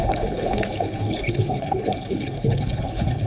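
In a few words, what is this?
underwater bubbles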